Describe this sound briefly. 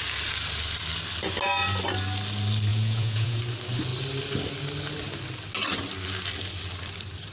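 Beef pieces sizzling in hot oil and spice paste in a wok as a metal spatula stirs them, scraping and knocking against the pan.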